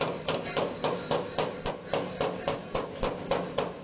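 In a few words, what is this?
hammer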